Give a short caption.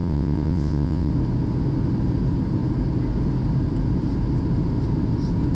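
Steady cabin noise of a Boeing 737-800 airliner in flight, heard from a window seat: a constant deep rumble of the CFM56 engines and rushing air, with a faint steady hum over it.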